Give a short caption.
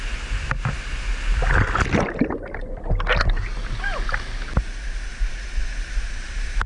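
Rushing water of a canyon waterfall and plunge pool close to the microphone, in irregular surges with a heavy low rumble and splashing.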